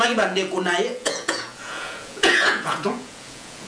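A man speaking, with a short cough about two and a half seconds in.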